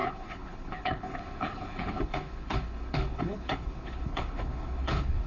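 Metal flood-barrier planks knocking and clattering as they are pushed down into the barrier's side channels: a dozen or so irregular sharp knocks, the loudest about five seconds in.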